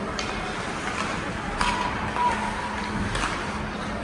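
Ice rink game noise during a youth hockey game: a steady wash of skates on ice and spectators' voices, with a few sharp clacks of sticks and puck, one about two seconds in and another a second and a half later.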